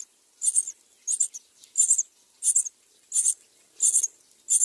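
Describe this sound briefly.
Myna nestlings calling from the nest in short, high-pitched chirps.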